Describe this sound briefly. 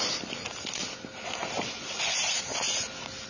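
Paper rustling and handling noise with scattered sharp clicks as pens and a statement form are handed across a table, heard through a police body camera's microphone.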